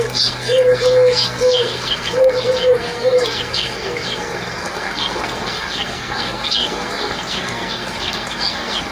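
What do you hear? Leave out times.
Small birds chirping in quick, high notes throughout.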